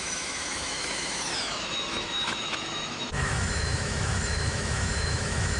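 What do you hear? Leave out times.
Dyson cordless stick vacuum running with a steady high whine. It is heard in a string of short clips that cut off abruptly, with brief silences between them.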